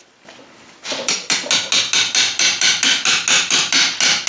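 Hammer striking a punch in a quick steady series of metallic taps, about five a second, starting about a second in: driving the lock collar tight on a Honda EP3 electric power steering rack.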